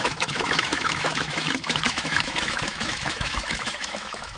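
Water poured in a thick stream into a large aluminium pot, splashing onto the water already in it. The pour weakens near the end.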